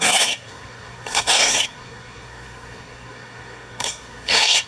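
Kitchen knife cutting a peeled burro banana into fry strips: three short cuts, each a sharp click followed by a brief scraping rasp.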